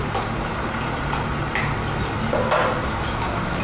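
Porcelain and glass tea ware being handled on a wooden tea tray: a few light clinks and taps, the loudest near three seconds in, over a low steady hum.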